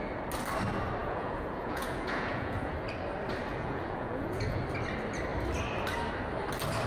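Badminton rally: a racket hits the shuttlecock sharply every one to two seconds, with a loud strike near the end, over the steady background noise of a large hall.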